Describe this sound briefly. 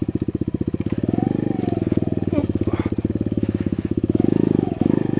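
Sinnis Blade X trail bike's engine running at low, steady revs.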